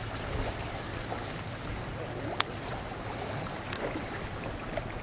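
Steady rush of a fast-flowing river around the wader, with a single sharp click about halfway through.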